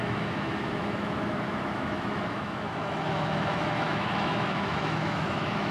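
Heavy farm machinery running steadily. From about two and a half seconds in, the sound gets a little louder and its engine tones change: a Claas Jaguar 870 self-propelled forage harvester picking up and chopping a grass swath, with a tractor engine running alongside.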